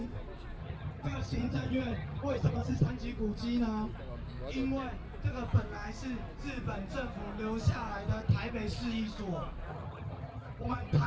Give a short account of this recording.
University students occupied the Executive Yuan, Binaural recordings